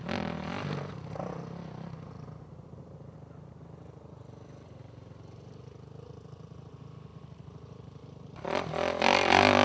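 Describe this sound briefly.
Off-road dirt bike engine revving hard in rising and falling bursts.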